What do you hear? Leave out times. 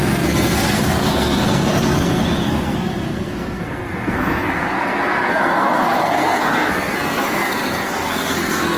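Road traffic passing close on a highway.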